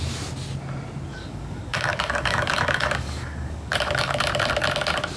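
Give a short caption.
Continuous fast typing on a GMMK Pro mechanical keyboard with lubed Tecsee Kingfisher switches, an aluminium plate, case and PCB foam and PBT keycaps.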